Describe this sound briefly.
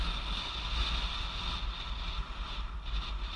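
Wind buffeting the microphone of a bike-mounted camera on an e-bike riding at speed, a steady low rumble with a constant high hum above it.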